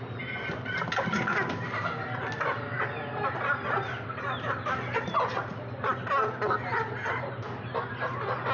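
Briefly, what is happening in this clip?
A flock of young Aseel and Shamo chickens clucking and calling all at once, with sharp bursts of wing flapping as they jump up in a scramble.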